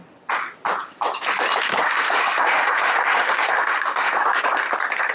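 Audience applauding: a few scattered claps, then steady applause from about a second in.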